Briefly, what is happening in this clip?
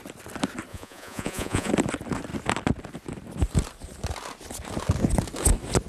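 Heavy boots crunching on packed snow in a run of irregular footsteps.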